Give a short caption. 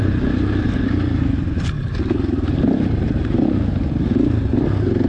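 Four-stroke Husqvarna dirt bike engine running hard.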